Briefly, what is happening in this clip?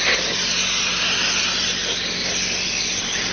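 Compressed air hissing steadily from a blow gun on an air hose, blasting sand out of a dirt bike's chain and sprocket area.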